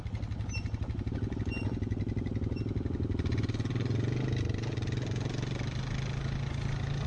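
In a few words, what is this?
ATV engine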